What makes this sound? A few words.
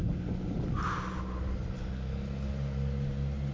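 car engine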